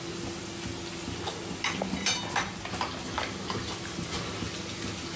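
Light clicks and taps of a glass tumbler and ceramic plate being handled while mashed potato is pressed around the glass, bunched about one and a half to two seconds in, over a faint steady hum.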